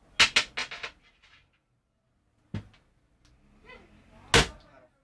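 Sharp knocks or bangs: a quick run of four or five about half a second in, a single knock a little before three seconds, and one loud bang near the end.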